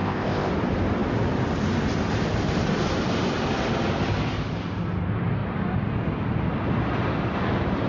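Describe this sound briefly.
Jet airliners passing low overhead on approach to land.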